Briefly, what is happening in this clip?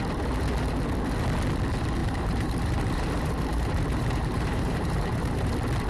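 Steady, loud rush of wind on the microphone and rumble of wheels rolling on asphalt from an engineless gravity racer coasting downhill at speed, with a faint steady high whine.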